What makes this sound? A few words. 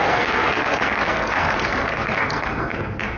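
crowd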